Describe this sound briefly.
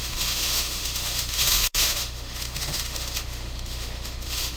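A thin plastic bag crinkling steadily as the football helmet inside it is handled and turned.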